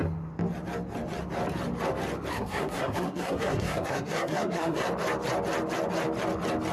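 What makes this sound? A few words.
frame drum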